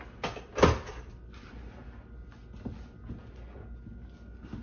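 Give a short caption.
Scattered kitchen handling knocks.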